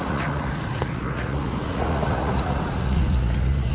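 Road traffic: a steady low engine hum over road noise, growing louder about three seconds in.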